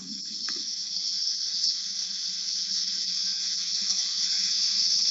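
Steady rushing hiss of a Jeju Air airliner's cabin in flight, engine and airflow noise, growing slowly louder over the few seconds.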